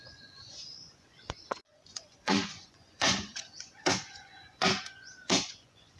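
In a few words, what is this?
machete chopping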